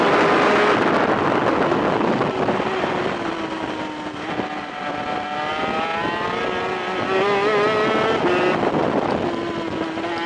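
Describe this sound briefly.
Onboard sound of a 250cc VM twin-cylinder two-stroke superkart engine at racing speed.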